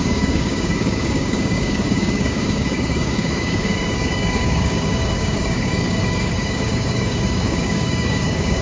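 UH-60L Black Hawk helicopter in flight, heard from inside the cabin: a loud, steady drone of engines and rotor with several constant whining tones over it.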